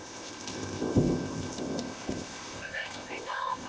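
Rain with a rumble of thunder, fading in, with the thunder loudest about a second in.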